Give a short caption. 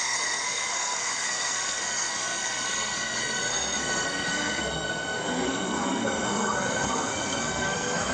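Southeastern Electrostar electric trains running through the station, with a steady, high-pitched squeal of several tones that holds for most of the time.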